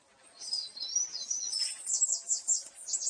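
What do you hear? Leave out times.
High-pitched bird-like chirping and trilling, in quick runs of short notes.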